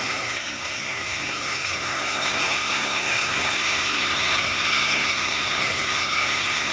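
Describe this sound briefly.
Small 0.5 hp, 220 V electric water pump running with a steady hum while being primed: water is poured into its chamber to drive out the air that kept it from pumping.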